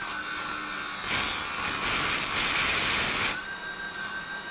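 Mini wood lathe running with a steady high whine, while a file used as a makeshift chisel scrapes the spinning soft timber. The scraping grows louder through the middle and then eases off.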